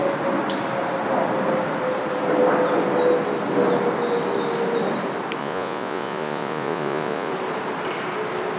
Soundscapes > Urban
Airplane above forest
Stereo recording of an airplane flying over a quiet forest ambience.
Peaceful, Bird, Wind, Field-recording, Day, Nature, Birds, Forest, Traffic, Birdsong, Park, Environment, Trees, Plane